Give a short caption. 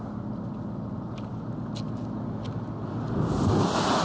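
Steady low drone of a large car ferry's engines.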